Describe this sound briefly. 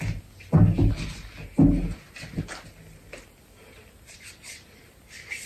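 A tarot deck handled and shuffled by hand: scattered soft card clicks and rustles.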